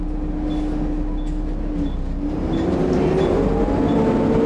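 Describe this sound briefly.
Volvo B7TL double-decker bus heard from the upper deck: a steady whine from its six-cylinder diesel and cooling fans.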